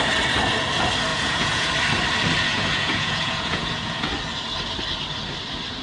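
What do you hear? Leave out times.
Steam locomotive Flying Scotsman, an LNER A3 Pacific, running past at speed with its coaches, a steady dense noise that fades as the engine draws away.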